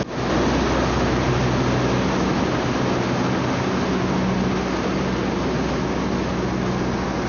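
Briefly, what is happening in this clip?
Passenger train, the KA Sancaka Pagi, rolling slowly past on the adjacent track: a steady loud rumble with a low steady hum.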